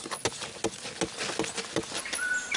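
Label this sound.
hoe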